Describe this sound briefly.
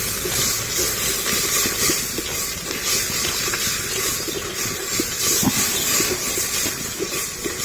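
Chicken curry simmering with a steady hiss in a clay pot over a wood fire, a wooden spoon stirring it with a few light knocks.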